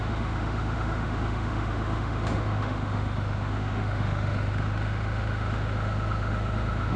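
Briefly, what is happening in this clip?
Old Ford farm tractor's engine idling steadily soon after a cold start helped by starting fluid.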